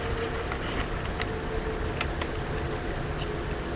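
Steady low background hum with a few faint light clicks of paper and tape being handled.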